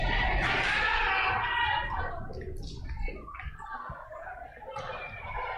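Gymnasium ambience at a volleyball match: a low murmur of crowd voices in a large hall, with a faint thud about three and a half seconds in.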